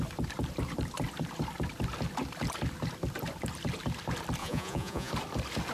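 Small waves slapping against a fishing boat's hull: a quick, even run of low knocks, about five a second.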